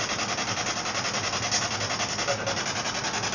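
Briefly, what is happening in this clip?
Spirit box sweeping through radio stations: steady, rapidly chopping scratchy static with a few brief faint snatches of tone, as the ghost hunters wait for an answer.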